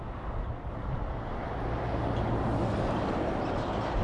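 Vehicle driving along a road: steady road and engine noise, a low rumble with a rushing noise above it, swelling slightly about three seconds in.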